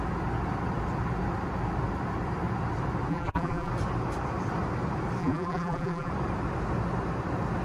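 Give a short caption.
Steady cabin noise of an Airbus A380: a constant rush of engines and airflow with a low hum underneath.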